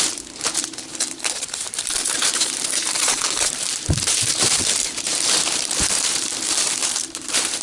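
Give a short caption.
Thin clear plastic oven roasting bag crinkling and rustling in the hands as it is spread and wrapped over a motorcycle seat's foam, in irregular bursts.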